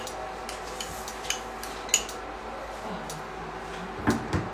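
Metal teaspoon clinking and scraping against a small glass bowl as crushed garlic is spooned out, in scattered light clicks. A couple of louder knocks come near the end as the spoon taps the garlic off onto the raw chicken wings in a ceramic dish.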